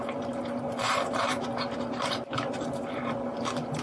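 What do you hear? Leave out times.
Mukbang eating sounds: metal chopsticks and spoon against a ceramic bowl.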